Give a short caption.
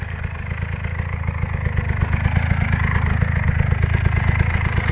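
Dirt bike engine revving in several rising and falling surges on a steep hill climb.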